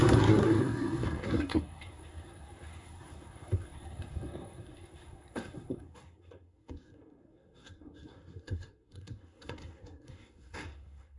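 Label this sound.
lathe drilling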